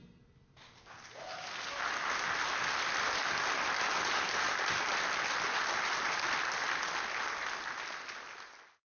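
Concert audience applauding at the end of a concert band piece: the clapping builds over about a second, holds steady, then fades and cuts off abruptly near the end.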